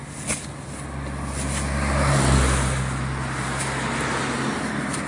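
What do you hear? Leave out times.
Cars passing on a road one after another: four pass-bys, each swelling and fading, the first two with a low engine hum, over steady traffic noise.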